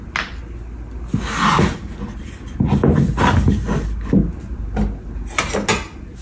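A block of wild cherry wood handled on a wooden tabletop: soft sliding and rubbing, with a run of light knocks and taps in the middle as the block is lifted and turned over, and a few more as it is set down.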